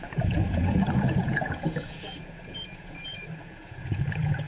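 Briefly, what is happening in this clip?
A scuba diver's exhaled bubbles heard underwater.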